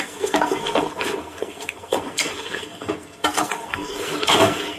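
Metal spoon stirring mutton, spice powder and ghee in a pressure cooker: irregular scrapes and knocks against the pot over a wet, squelchy mixing sound. The spoon catches on the marrow bones in the meat.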